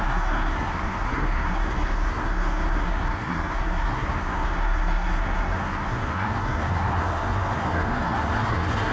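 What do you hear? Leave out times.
1970 Chrysler Imperial's 440 cubic-inch V8 running steadily, recorded through a phone's microphone. A high whine over the engine sound makes it sound like a broken turbine engine, which the owner puts down to the poor recording equipment.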